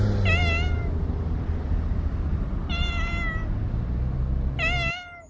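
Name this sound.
cat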